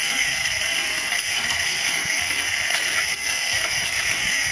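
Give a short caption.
Steady, loud hiss of steam from a 7¼-inch gauge steam locomotive while its fire is dropped into the ash pit, with irregular low knocking underneath.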